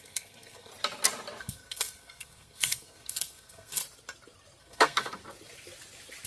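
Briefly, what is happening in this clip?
Water splashing and dripping, with many scattered sharp clinks and knocks of objects being handled.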